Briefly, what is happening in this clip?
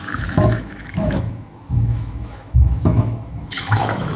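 Milk being poured from a steel vessel into glasses, one glass after the other.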